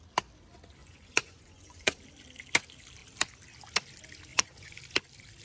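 A blade chopping at a length of bamboo: nine sharp strikes, about one every two-thirds of a second, coming slightly faster towards the end. Water trickles steadily underneath.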